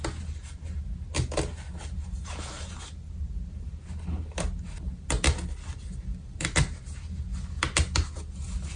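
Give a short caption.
Seam ripper cutting the thread stitches of a denim jeans hem: irregular small, sharp snaps and clicks as the threads are picked and cut.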